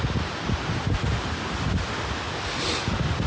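A light breeze buffeting the phone's microphone in uneven low gusts over a steady outdoor hiss, with a brief brighter rustle about two and a half seconds in.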